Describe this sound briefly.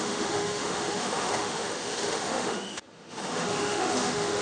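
Porter Cable cordless drill boring a hole through the sheet-metal cabinet of a table saw, the bit grinding through the steel. It runs in three bursts, each starting with a short rising motor whine.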